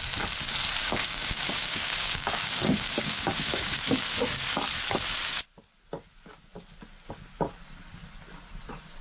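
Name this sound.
frying food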